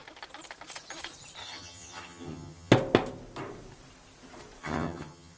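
A few trigger-spray spritzes onto the meat, then the offset smoker's heavy steel lid shutting with a sharp double clang about three seconds in.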